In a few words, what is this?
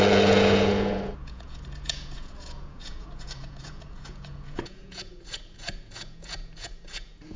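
power tool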